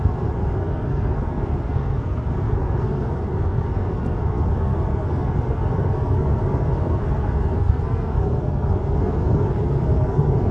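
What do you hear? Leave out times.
Steady tyre and wind noise inside a Tesla's cabin at highway speed, about 65–70 mph, a low even rumble with no engine note.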